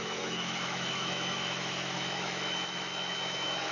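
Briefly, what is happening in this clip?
Electric jigsaw cutting holes in the wooden top of a speaker box.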